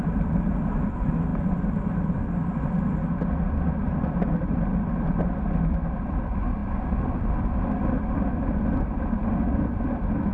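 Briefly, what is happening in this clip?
Loud, steady wind noise on a bike-mounted camera's microphone, with tyre and road rumble from a road bike riding in a group.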